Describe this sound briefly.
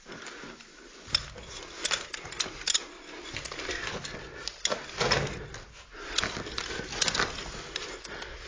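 Rappelling gear clinking and clattering while rope and boots scrape against the rock of a cave pit.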